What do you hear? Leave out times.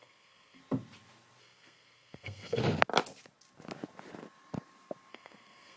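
Handling noise from the camera being picked up and moved.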